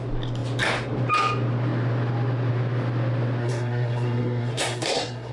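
Steady low mechanical hum, with a few short clicks and knocks over it.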